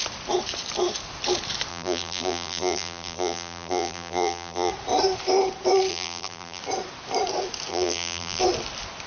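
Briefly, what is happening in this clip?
Mantled howler monkeys calling.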